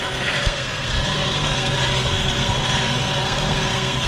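Electric spinner motor of a Fimco ATV spreader running at full speed, a steady hum with several steady tones, getting a little louder about a second in as it comes up to speed.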